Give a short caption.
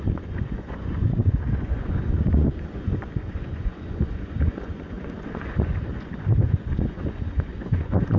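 Mountain bike descending a dirt trail, heard from a camera mounted on the rider or bike: wind rushing over the microphone, tyres on dirt and rock, and the bike knocking and rattling over bumps.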